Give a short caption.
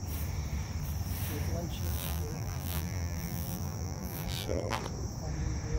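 A steady, high-pitched insect drone, the summer chorus of crickets, over a low background rumble.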